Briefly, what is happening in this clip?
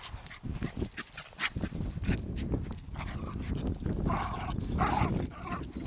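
Two small dogs, one a West Highland white terrier, play-fighting, with short yips and barks.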